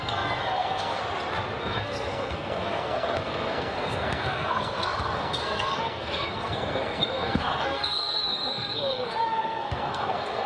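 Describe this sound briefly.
A basketball dribbled on a hardwood gym floor, with steady spectator chatter throughout, all echoing in a large gym.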